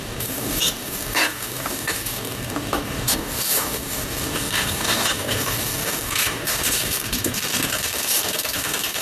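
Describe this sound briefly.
Reverse vending machine for bottles and cans running, with bottles and cans clattering and clinking through its intake mechanism.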